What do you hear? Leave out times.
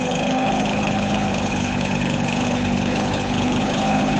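Zenoah G26 26cc two-stroke gas engine with magneto ignition, cowl off, running in a quarter-scale J-3 Cub model airplane. It runs steadily.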